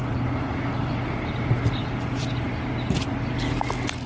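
A steady low machine-like hum over outdoor background noise, with a few light clicks and taps.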